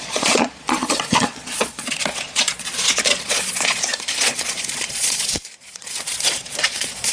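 Cardboard packaging being handled and opened: a small box slid out of a larger carton and its flaps pulled open, then a clear plastic bag crinkling as it is lifted out. There are irregular scrapes and rustles, and one sharp click about five seconds in.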